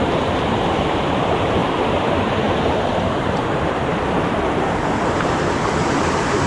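Steady rush of running water, an even, unbroken noise.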